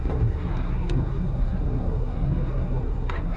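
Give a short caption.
A steady low motor hum, with a few faint clicks.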